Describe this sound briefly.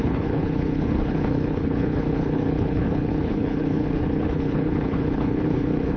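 2006 Arctic Cat 500 ATV's single-cylinder four-stroke engine running while riding.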